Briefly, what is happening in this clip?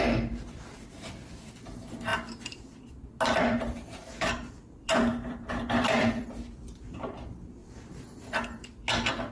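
Steel Milwaukee 8-inch adjustable wrench knocking and clinking against a bronze pipe fitting and the bench as it is handled and fitted.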